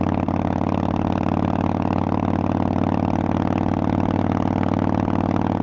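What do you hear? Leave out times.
Harley-Davidson Forty-Eight's 1200 cc V-twin running through loud Vance & Hines aftermarket exhaust pipes, held at a steady engine speed.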